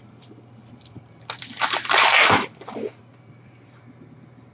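Foil trading-card pack wrapper torn open and crinkled in the hands: one crackling burst about one and a half seconds in, lasting about a second and a half.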